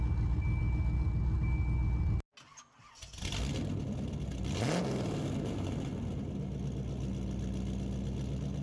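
Swapped 5.3 L LS V8 idling steadily with a thin steady high whine over it. After an abrupt cut, an engine starts: a surge with a rising rev about five seconds in, then it settles into a steady idle.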